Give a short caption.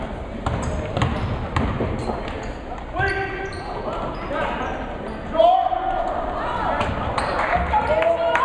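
A basketball bouncing on a hardwood gym floor as it is dribbled up the court, with players and spectators calling out in a large gym.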